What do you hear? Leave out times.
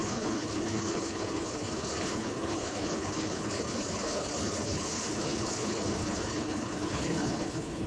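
Komatsu PC200 hydraulic excavator's diesel engine running steadily under load, with a held tone over the drone.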